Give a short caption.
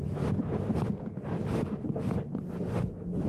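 Footsteps and handling knocks along a hotel room's entry hallway over a steady low hum.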